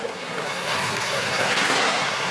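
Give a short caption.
Demolition excavators working scrap steel.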